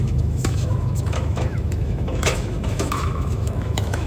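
A steady low hum with scattered light taps and shoe scuffs on a hard tennis court, from a player shifting their feet while waiting for a serve.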